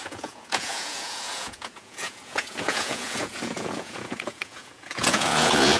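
Handling noises inside a car cabin: a few sharp clicks and some rustling of the interior trim, then a louder rubbing, rushing noise for about a second near the end.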